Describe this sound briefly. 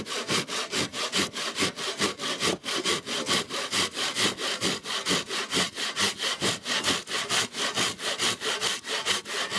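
Hand sawing with a resharpened Japanese ryoba pull saw through a softwood board: rapid, even rasping strokes.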